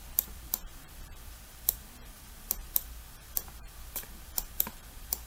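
Pen or stylus tip tapping on a touchscreen while handwriting. It makes faint, irregular clicks, about two or three a second, over a low steady hum.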